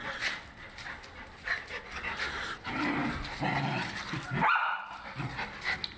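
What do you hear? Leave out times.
Two dogs at play, a pit bull and a small shaggy mixed-breed, barking and yipping in several separate bouts.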